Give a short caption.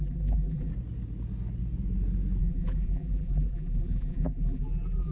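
GMC Yukon's engine running low as the SUV crawls along a dirt trail, heard from inside the cabin.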